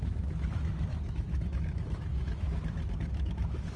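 A speedboat's inboard engine running at low speed, a steady low rumble. A short hissing rush comes near the end.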